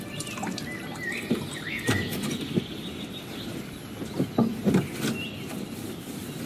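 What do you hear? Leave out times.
Lakeside ambience.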